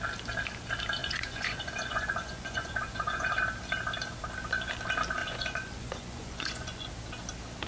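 Water poured onto the lid of a Cuisinart thermal coffee carafe, trickling and splashing down through the lid into the pot, dying away about six seconds in. A couple of light clicks follow near the end.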